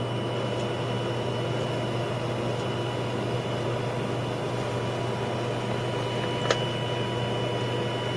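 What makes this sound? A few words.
hum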